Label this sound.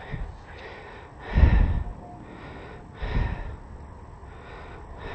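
breathing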